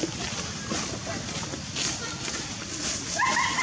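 A macaque gives a short, high-pitched pulsed squeal with a rising start about three and a half seconds in, the loudest sound here, over a faint background of rustling and clicks.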